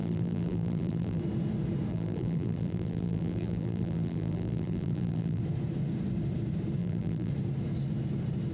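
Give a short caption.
Boeing 777-300ER's GE90 jet engines and rushing air as heard inside the cabin on final approach: a loud, steady low rumble with a thin high whine above it.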